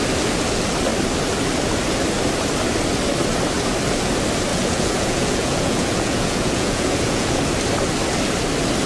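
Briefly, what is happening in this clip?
Rain falling steadily, an even hiss of many drops.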